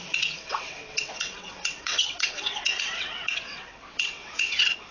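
A metal teaspoon tapping and clinking against a small plastic cup while scooping out jam: a dozen or so light, irregular clicks, thinning out near the end.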